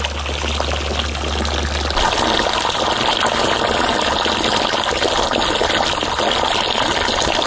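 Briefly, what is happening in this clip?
Mountain spring water pouring from a fountain spout into a wooden trough, splashing steadily on the water's surface.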